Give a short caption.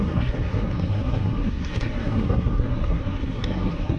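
Wind buffeting the microphone and mountain-bike tyres rumbling and rattling over a dry, rocky dirt trail at speed.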